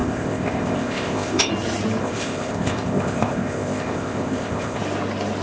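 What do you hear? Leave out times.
Water boiling hard in a pan, a steady bubbling over a low hum, with a few light clicks.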